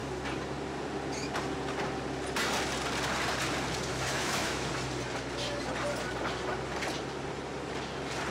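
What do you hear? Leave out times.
Caterpillar tracked excavator's diesel engine running.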